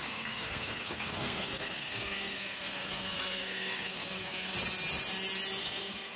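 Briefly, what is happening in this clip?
Small electric circular saw running and cutting through a wooden plank.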